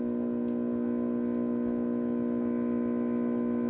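Steady electrical mains hum, an even buzzing tone that does not change.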